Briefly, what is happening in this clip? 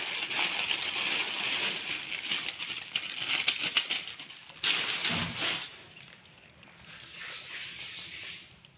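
Thin plastic bags rustling and crinkling as loose LEGO bricks inside are rummaged through, the bricks clattering against each other. It goes in long stretches.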